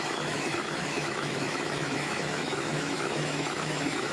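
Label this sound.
hand mixer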